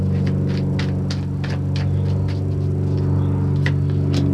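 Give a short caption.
A deck of tarot cards being hand-shuffled.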